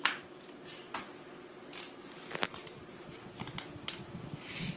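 A scattered series of light clicks and taps, the sharpest shortly after the start and about halfway through, with a short hiss near the end.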